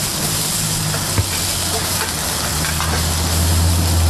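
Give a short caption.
A mussel pancake sizzling steadily as it fries in oil on a large flat pan, with metal spatulas clicking and scraping against the pan now and then.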